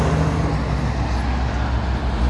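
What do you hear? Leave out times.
Heavy diesel cargo trucks running past on a highway.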